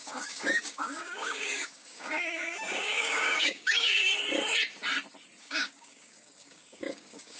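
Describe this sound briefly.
A sow and her newborn piglets at nursing.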